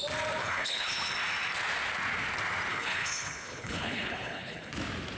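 Basketball game on a hardwood court in an echoing sports hall: sneakers squeaking, the ball bouncing and players shouting.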